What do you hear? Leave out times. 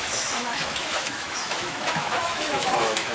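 Footsteps of several people walking along an airport jet bridge, with other passengers talking.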